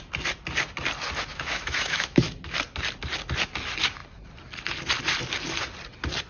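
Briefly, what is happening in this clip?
A small wire brush scrubbing a PCV valve, bristles scratching on metal in quick runs of strokes.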